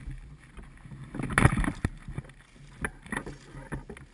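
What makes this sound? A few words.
rustling undergrowth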